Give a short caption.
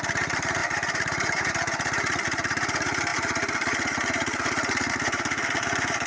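Rasant walk-behind sickle-bar mower's engine running steadily under load as the mower cuts tall grass, with a rapid, even firing pulse.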